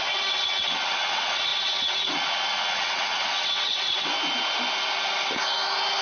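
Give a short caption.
Bosch Colt trim router on a CNC machine, its motor whining at a steady high pitch while the bit cuts through bamboo board.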